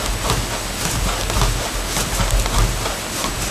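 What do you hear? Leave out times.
Knitting needles clicking and tapping irregularly as stitches are worked by hand, over a low handling rumble.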